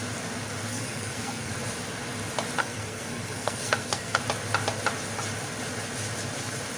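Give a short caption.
Wooden spatula stirring and scraping thick suji halwa (semolina in ghee) around a nonstick frying pan, with soft sizzling and scattered sharp taps of the spatula against the pan.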